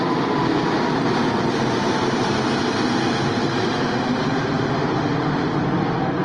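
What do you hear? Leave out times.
Airbus A380-842 airliner's four Rolls-Royce Trent 900 jet engines as it flies low toward the listener and passes overhead.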